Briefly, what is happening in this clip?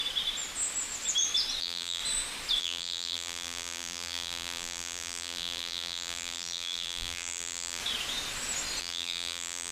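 Birds chirping and singing in short, high phrases again and again, faint over a steady background hiss.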